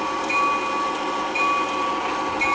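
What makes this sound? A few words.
train bell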